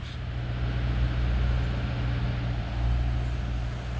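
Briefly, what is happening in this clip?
A vehicle engine running steadily.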